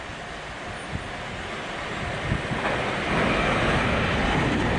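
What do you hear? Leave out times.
JR Kyushu 883 series electric limited express train passing close by, its wheels running on the rails.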